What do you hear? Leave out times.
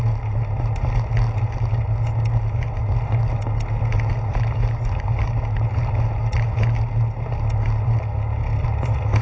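Bicycle tyres rolling over a wooden boardwalk, giving many short, irregular knocks and clatters as they cross the plank joints. Under it runs a heavy, steady low rumble of the ride picked up by the handlebar-mounted camera.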